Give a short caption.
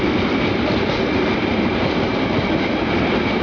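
Intermodal container freight train passing close by, its wagons rolling and clattering over the rails in a loud, steady run.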